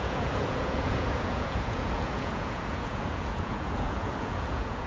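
Steady city street noise, mostly the low hum of road traffic.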